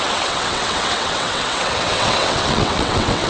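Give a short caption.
Strong wind and rushing, breaking seas around a catamaran sailing fast downwind.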